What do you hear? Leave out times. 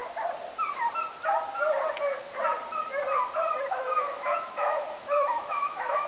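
A pack of rabbit hounds baying in the distance, many overlapping calls going on without a break: the dogs are running a rabbit's trail.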